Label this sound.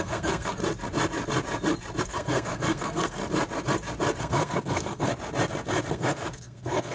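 handsaw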